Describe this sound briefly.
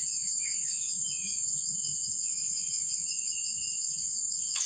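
Steady, high-pitched drone of an insect chorus.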